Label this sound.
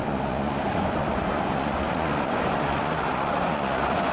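subway train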